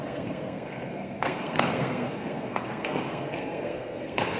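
Badminton rackets striking a shuttlecock in a rally: three sharp hits about a second and a half apart, each followed by a fainter click, over the steady background noise of a large sports hall.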